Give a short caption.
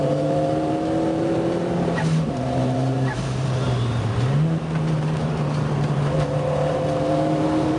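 A Cosworth-engined car's engine driven hard on a circuit. Its pitch climbs steadily through each gear and drops sharply at every gear change, several times over.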